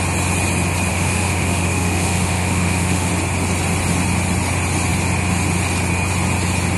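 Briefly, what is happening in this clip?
Truck-mounted borewell drilling rig running steadily: a low engine and air-compressor drone with a thin steady whine above it, and the hiss of compressed air blowing cuttings and water up out of the borehole.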